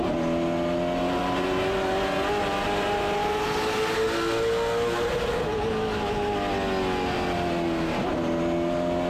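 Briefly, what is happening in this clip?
Late model stock car's V8 engine at racing speed, heard from inside the cockpit.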